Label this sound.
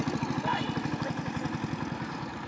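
engine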